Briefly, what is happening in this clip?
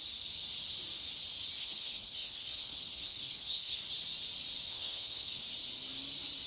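Crickets chirping in a steady, high-pitched chorus of rapidly pulsing trills.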